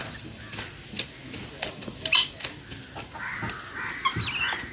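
Backyard chickens foraging in dry leaf litter: scattered sharp clicks and rustles, with one loud short downward-sweeping bird call a little past two seconds in and faint bird calls near the end.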